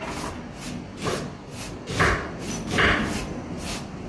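A paint sponge rubbed in quick, repeated strokes over a textured relief-paint wall, about two or three brushing scrapes a second, with two louder ones near the middle. The sponge is laying metallic paint lightly onto the raised pattern.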